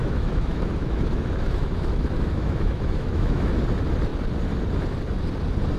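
Motorcycle riding noise at motorway speed, heard from the rider's helmet microphone: steady rushing wind over the microphone mixed with engine and road noise.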